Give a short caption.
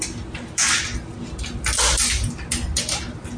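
A plastic food packet crinkling and crackling as it is pulled and torn open by hand.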